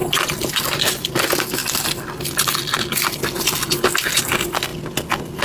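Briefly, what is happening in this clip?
Crispy fried fish coated in chili powder being torn apart by hand, bitten and chewed, with dense, irregular sharp crunches and crackles throughout.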